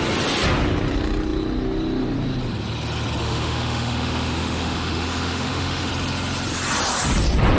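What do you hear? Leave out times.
Motorcycle-with-sidecar and car engines running as the vehicles drive up, with the engine pitch rising and falling.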